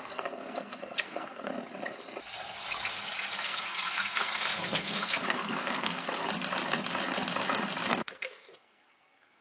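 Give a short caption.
Shredded cabbage in a plastic salad spinner: light handling clicks.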